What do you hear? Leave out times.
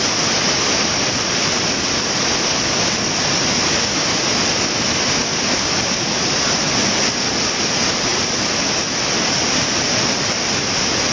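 A river rushing: a loud, steady, even hiss of flowing water that never changes.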